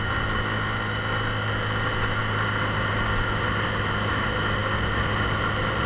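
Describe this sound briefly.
Mondial Drift 125 motorcycle engine running at a steady pace while riding, a constant even hum with no revving up or down.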